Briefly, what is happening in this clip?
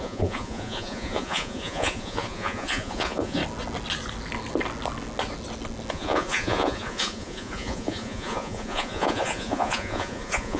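Close-miked eating: a man biting and chewing a curried chicken leg eaten by hand, with many sharp, irregular clicks and crunches.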